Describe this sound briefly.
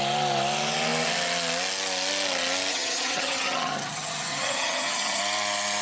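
Mud truck engine revving hard through a mud bog, the revs dropping and climbing again several times as the tires spin and grab in the mud.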